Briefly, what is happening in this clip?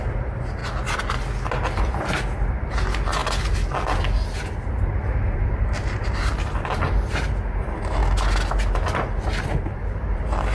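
Pages of a graphic novel turned by hand.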